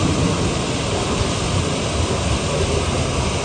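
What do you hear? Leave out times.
Wind rushing over the action camera's microphone: a steady hiss with an uneven low rumble.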